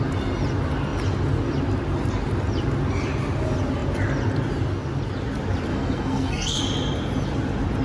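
Steady low hum with a run of short, high animal chirps throughout and one louder, squeaky high call about six and a half seconds in.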